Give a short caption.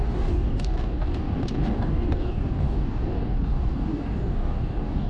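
Steady wind and rolling noise on the microphone of a camera riding on a moving bicycle, dense and low.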